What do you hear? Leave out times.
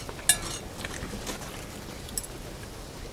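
Metal chopsticks clicking and scraping against a small skillet as a fried egg is broken up: a scatter of light clicks and clinks.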